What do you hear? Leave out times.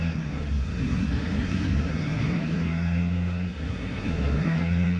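Race car engine heard from inside the cockpit, loud.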